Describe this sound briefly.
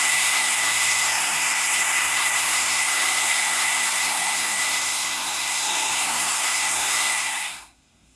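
Nova NHP-8100 1200 W foldable hair dryer running steadily.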